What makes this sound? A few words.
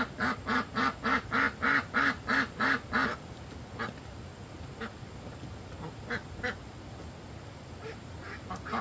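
duck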